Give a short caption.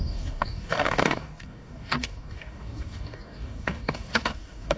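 Wind rumbling on the microphone, with birds chirping. Brief splashes and sharp clicks come as a hooked carp is played at the surface.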